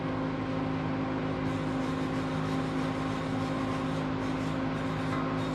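Steady mechanical hum of machinery running, with several held tones and no change in pitch or level, and faint light crackling over it through the middle.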